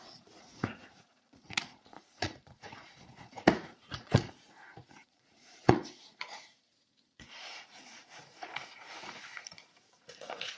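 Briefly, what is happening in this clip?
Cardboard box and packaging being handled and unpacked.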